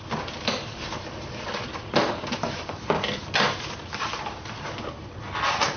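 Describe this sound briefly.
Scissors cutting through packing tape and cardboard, with cardboard boxes scraping and rustling in irregular bursts as the packaging is opened.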